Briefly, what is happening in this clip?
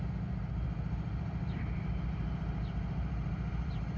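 Diesel-electric locomotives idling with a steady low rumble.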